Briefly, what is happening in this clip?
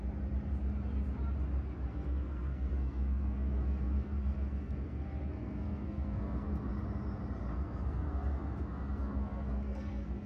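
MTR M-train electric multiple unit heard from inside the car as it slows along a station platform and comes to a stop.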